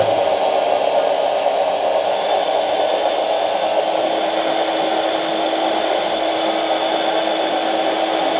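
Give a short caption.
CNC lathe running under program, a boring bar cutting inside the bore of the spinning part: a steady hiss of spindle and cutting noise with a faint steady hum.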